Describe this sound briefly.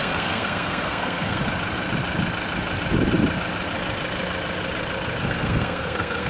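A TER regional train passing over a level crossing.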